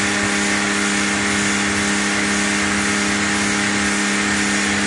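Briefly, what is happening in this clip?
Takara Europa high-pressure washer running steadily under load, its motor and pump humming over the hiss of the water jet blasting algae off a concrete path.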